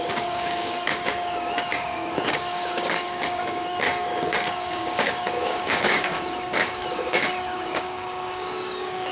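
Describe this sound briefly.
Boston Dynamics Atlas humanoid robot's hydraulic power unit running with a steady whine that creeps slightly up in pitch. Over it come irregular sharp knocks and clatter from the robot's steps and the cardboard box being pushed and struck.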